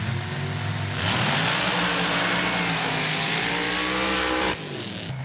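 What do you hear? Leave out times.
Off-road vehicle engine revving hard at full throttle, its pitch climbing and falling under loud rushing noise.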